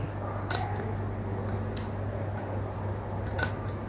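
Small screwdriver tightening the screw that clamps a cutting disc onto a mini rotary tool's mandrel: a few faint metal clicks and ticks, a cluster of them near the end, over a low steady hum.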